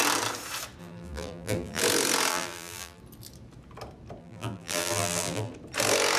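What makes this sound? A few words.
impact driver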